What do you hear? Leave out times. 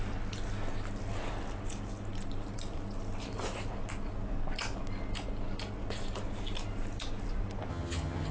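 Fingers mixing cooked rice with dal on a steel plate, close-miked: wet squishing with frequent sharp little clicks, over a steady low hum.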